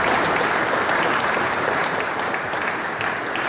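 An audience applauding: many hands clapping steadily, easing slightly near the end.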